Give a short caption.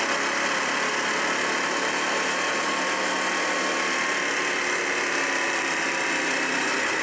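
Aprilia SL1000 Falco's V-twin engine running under way, picked up by a microphone taped to the frame and filtered to bring out a faint high-pitched ticking at about half engine speed. The owner does not know its cause and notices it most off the gas. The engine pitch rises and falls with the throttle.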